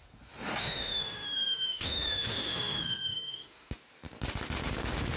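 Ground-spinner firework flowers with a whistle (scream) effect: a rush of hiss, then two long, high whistles one after the other, each sliding slightly down in pitch. After them comes a stretch of crackling, sputtering hiss.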